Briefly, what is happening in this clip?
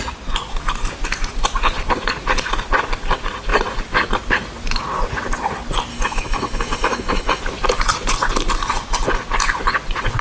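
Close-miked eating sounds of a person chewing noodles and fishballs: many small wet clicks and smacks of the mouth, irregular and continuous.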